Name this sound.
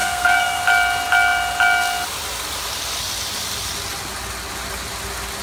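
level crossing bell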